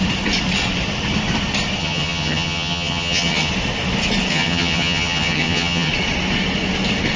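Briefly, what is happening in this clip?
Passenger coaches of a diesel-hauled train rolling slowly past as it pulls out, wheels clicking irregularly over rail joints above a low steady hum.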